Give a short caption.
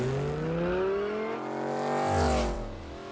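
A classic muscle car's engine revving hard as it accelerates.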